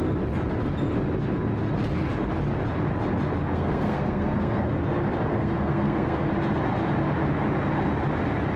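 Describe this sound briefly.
Tram running along its track, heard from inside the car: a steady rumble of wheels on rail with a low hum and occasional faint clicks.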